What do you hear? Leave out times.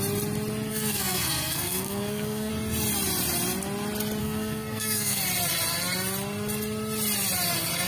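Cordless electric string trimmer, run over-volted on a 6S battery pack, whining at high speed as it is swept back and forth through thick grass.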